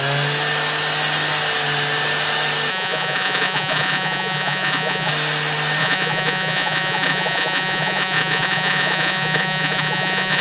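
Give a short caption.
Bosch GSS 2300 electric orbital sander switched on and spinning up to a steady motor hum and whine as it sands a wooden board.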